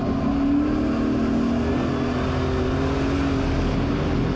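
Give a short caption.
Engine of a 1965 Alan Mann Ford Mustang race car, a V8, heard from inside the cockpit at racing speed. Its pitch rises under acceleration and drops sharply a few times at lifts and gearchanges before climbing again.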